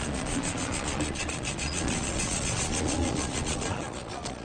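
Hand saw rasping back and forth on a bike lock in quick, even strokes, which thin out near the end; the lock is hard to get through.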